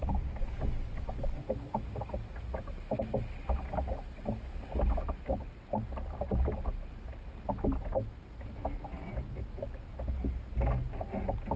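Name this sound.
water lapping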